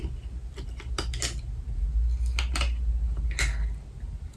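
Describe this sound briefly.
Irregular sharp clicks and taps, well over a dozen and spaced unevenly, from hands handling a new camera and its accessories, over a low steady hum.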